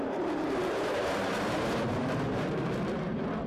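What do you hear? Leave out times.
Jet noise of a USAF F-35A Lightning II's single Pratt & Whitney F135 engine as the fighter makes a low pass overhead.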